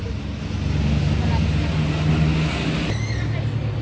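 A motor vehicle's engine running close by: a steady low rumble that grows louder about a second in and eases back a little near the end.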